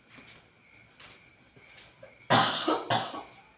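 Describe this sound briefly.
Hands rubbing and kneading bare skin during a leg massage, making short, irregular rubbing strokes.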